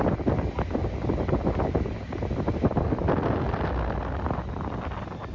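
Wind buffeting the microphone while riding a Kawasaki Versys motorcycle, with the engine running as a low rumble underneath; the rush eases off somewhat near the end.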